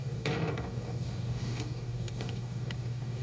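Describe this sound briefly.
A steady low hum.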